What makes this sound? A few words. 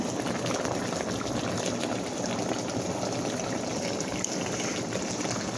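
cooking pot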